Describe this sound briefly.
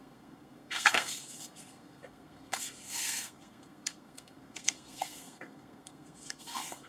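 Paper pages of an old paperback book being turned and pressed flat by hand: a series of short, crisp rustles.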